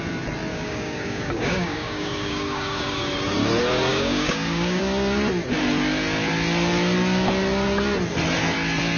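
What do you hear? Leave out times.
Ferrari 275 GTB's V12 engine driven hard at high revs, its pitch climbing in each gear and dropping at each upshift.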